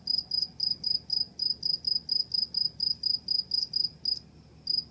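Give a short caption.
A cricket chirping at night.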